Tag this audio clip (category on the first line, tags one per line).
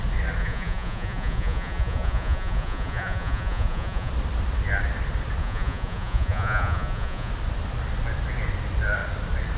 Soundscapes > Nature
alice-holt-forest
field-recording
meadow
nature
phenological-recording
raspberry-pi
soundscape